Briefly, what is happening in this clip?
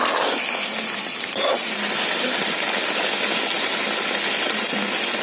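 Chicken pieces in thick masala sizzling in a black kadai while a flat metal spatula stirs them, with sharp clicks of the spatula against the pan now and then.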